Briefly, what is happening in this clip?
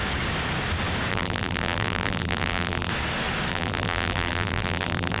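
Ferry's engine running steadily, with a loud, even hiss of churning water and broken ice along the hull.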